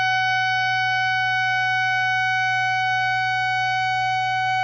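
Clarinet mouthpiece and barrel, without the rest of the instrument, blown as one long steady high note with a firm embouchure: the beginner's first-lesson mouthpiece-and-barrel tone exercise.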